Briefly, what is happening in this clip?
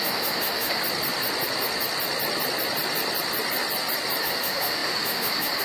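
Steady, unbroken chorus of night insects, crickets, at a high pitch.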